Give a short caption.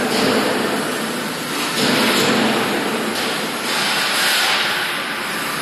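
Stainless steel sheet being rolled into a cone on a cone rolling machine.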